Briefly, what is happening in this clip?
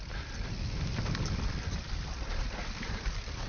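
Mountain bike descending a dirt trail: tyres rumbling over the ground, with frequent clicks and knocks of chain and suspension rattling, and wind rushing over the helmet-mounted camera.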